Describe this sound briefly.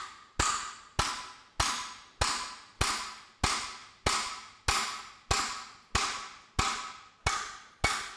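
Hammer blows on the steel king pin assembly of a grey Ferguson tractor's front axle, tapping a part down over the king pin's key. A few blows, a short pause.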